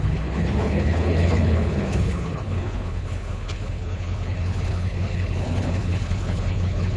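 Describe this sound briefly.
A vehicle engine running at low speed.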